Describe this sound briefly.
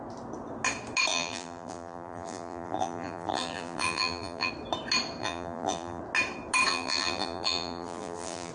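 Metal serving spoon knocking and clinking against a glass mixing bowl while tossing chopped salad vegetables, in irregular knocks, some ringing briefly.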